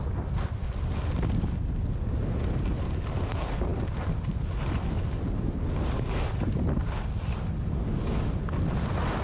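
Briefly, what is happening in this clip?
Wind buffeting the microphone: a loud, steady low rumble, with occasional hissing swells rising over it.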